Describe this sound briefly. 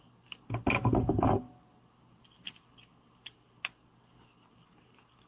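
Engineer Neji-Saurus PZ-22 pliers gripping and turning a small screw on a metal flashlight body.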